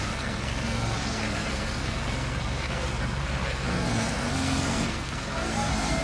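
Two stump grinders working at once: an Avant 860 compact loader driving a Dipperfox SC400 cylinder stump grinder, and a self-propelled Laski disc stump grinder. Their engines run steadily under load as the cutters grind into hardwood stumps.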